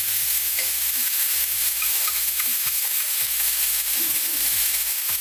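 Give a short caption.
Two whole spiced fish sizzling in oil in a double-sided non-stick grill pan: a steady frying hiss with a few short crackles.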